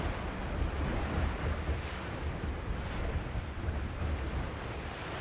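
Wind buffeting the microphone over the steady rush and hiss of water along the hull of a small racing sailboat moving fast under sail.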